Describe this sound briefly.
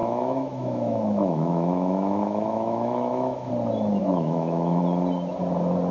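Exhaust of a Peugeot 206 2.0 HDi four-cylinder turbodiesel under way.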